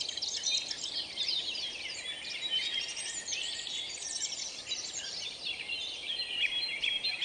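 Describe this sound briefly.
Many wild birds singing and chirping at once, overlapping trills and short calls.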